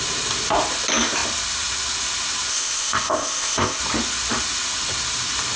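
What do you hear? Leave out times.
Minced beef and carrots sizzling steadily in a frying pan.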